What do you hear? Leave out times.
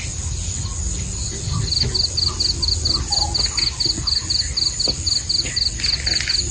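Crickets chirping faintly.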